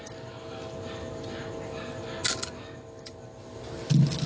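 Pliers snipping the electrical wire of a lamp socket once, a short sharp snip about halfway through. Near the end comes a thud, louder than the snip, as the pliers drop onto the floor of the wooden incubator box.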